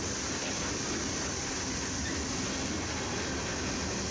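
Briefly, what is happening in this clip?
Freight train cars rolling past a level crossing: steady rumble and clatter of steel wheels on the rails.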